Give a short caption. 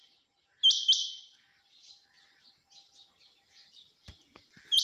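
Caged female rain quail calling.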